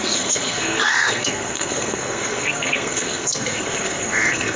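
Birds calling: a loud harsh call about a second in and a fainter one near the end, with short high chirps between them over a steady high hiss.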